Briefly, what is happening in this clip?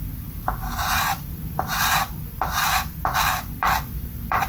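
Chalk pencil scratching on a chalkboard in many short, irregular strokes, tracing over written letters.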